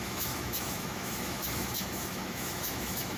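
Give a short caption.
Moll Flexcut inline die-cutting and stripping machine running steadily.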